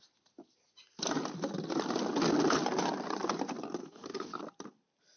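Plastic bottles in a plastic kiddie pool clattering and crinkling as a Belgian Malinois puppy rummages through them: a dense rattle that starts about a second in and stops about four seconds in.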